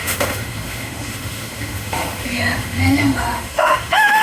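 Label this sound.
rooster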